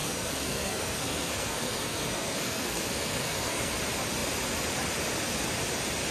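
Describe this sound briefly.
Steady rush of a large, wide waterfall plunging into a pool.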